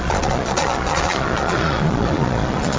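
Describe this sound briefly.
Pen writing on paper in a spiral-bound pad: faint, quick scratching strokes as words are written.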